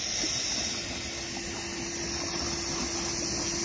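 Air from a pool-closing blower bubbling up out of the main drain and boiling at the pool's surface as the drain line is blown clear of water. A steady motor hum runs underneath.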